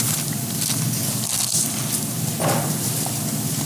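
Bible pages being turned, heard as a few brief soft paper rustles over a faint steady room hum.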